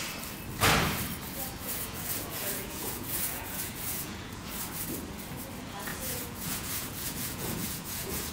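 Small paint roller rubbing and rolling over a painted wall: faint scratchy rubbing, with two louder brushing sounds about a second apart near the start, the second the louder.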